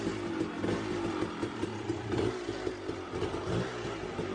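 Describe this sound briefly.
KTM 300 XC-W two-stroke dirt bike engine, fitted with an FMF exhaust, starting up and running with repeated throttle blips. The exhaust note is lower and deeper with the new pipe.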